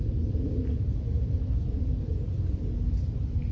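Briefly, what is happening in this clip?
Steady low rumble of wind on the microphone.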